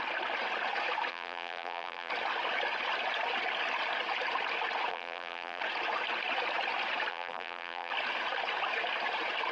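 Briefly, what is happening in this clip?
Shallow stream running steadily over a small rocky cascade: an even, unbroken rush and trickle of water.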